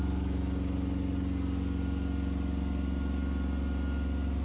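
Steady drone of running machinery on board: a strong low hum with a few constant tones above it, unchanging in level.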